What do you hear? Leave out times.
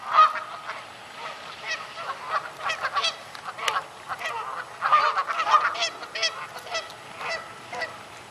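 A large flock of geese honking, many calls overlapping.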